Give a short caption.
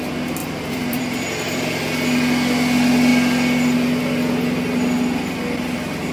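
Idling diesel truck engines.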